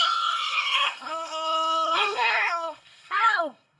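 A young child's high-pitched voice making drawn-out wordless calls: one long call of about a second, a longer one after it, and a short call that rises and falls near the end.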